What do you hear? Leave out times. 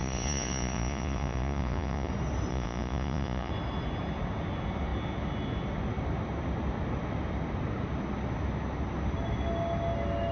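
Trains standing idle at a covered station platform: a steady low rumble with a few faint high tones here and there.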